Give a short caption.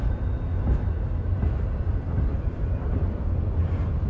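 Freight train's autorack cars rolling past close by: steel wheels running on the rails in a steady low rumble.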